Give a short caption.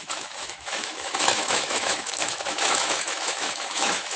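Packaging wrapper crinkling and rustling as it is handled and opened to take out a new boxer brief.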